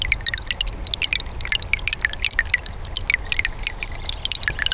Soundscapes > Nature
Tiny Marble Stream Water
Recorded with Zoom H5 in a forest in switzerland
creek, river, stream, Water, waterstream